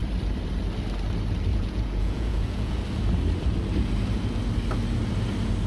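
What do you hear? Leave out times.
Steady low rumble of a car driving on a wet highway, heard from inside the cabin: tyres on wet pavement and engine.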